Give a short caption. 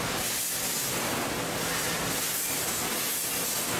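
Factory-floor machinery running: belt conveyors and a vertical form-fill-seal packing machine give a steady hiss over a low hum.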